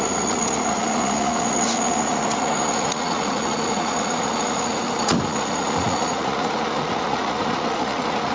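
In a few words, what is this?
fire engine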